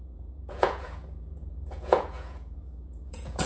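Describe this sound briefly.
Kitchen knife chopping through a raw potato into wedges.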